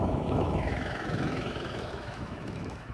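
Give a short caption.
Wind buffeting the microphone of a phone riding on a moving bicycle: a loud, unsteady low rumble.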